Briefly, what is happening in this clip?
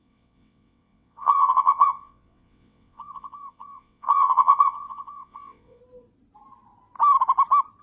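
Local perkutut (zebra dove) cooing.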